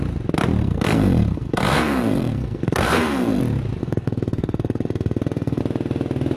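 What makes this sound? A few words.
ATV engine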